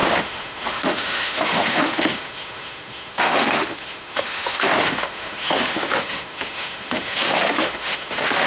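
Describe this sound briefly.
Irregular knocks, cracks and rustles of hands-on building work, strike after strike at uneven intervals, with a faint steady high tone behind them.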